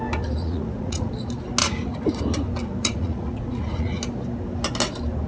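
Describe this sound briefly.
Metal chopsticks clicking against each other and tapping on a ceramic plate as they are fumbled with: a dozen or so sharp, irregular clicks.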